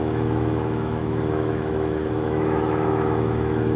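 A steady mechanical drone, like an engine running at a constant speed, holding one pitch with a low hum and evenly spaced overtones.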